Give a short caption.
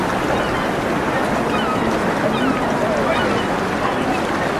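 A steady, dense background hubbub with many short bird-like calls scattered through it.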